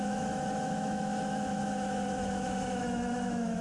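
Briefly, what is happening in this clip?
FPV quadcopter's electric motors and propellers whining steadily, their several tones drifting slightly in pitch with throttle changes, over a low rushing noise.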